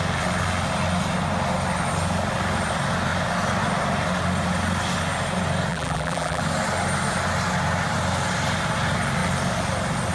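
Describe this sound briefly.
Military transport helicopter idling on the ground, its turbine and rotor running at a steady, unchanging level.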